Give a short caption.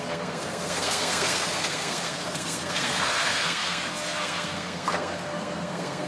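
Demolition excavator's hydraulic grab crushing the concrete of a high-rise apartment block, with rubble crashing down in repeated surges and a few sharp knocks, over the steady hum of the machine's engine.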